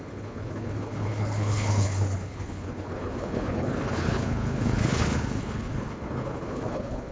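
Road traffic: a steady low engine rumble, with two vehicles passing by, the first about one and a half seconds in and the second about four and a half seconds in, each swelling and fading away.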